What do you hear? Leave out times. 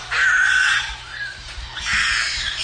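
A flock of budgerigars chattering: a string of harsh chirps and squawks.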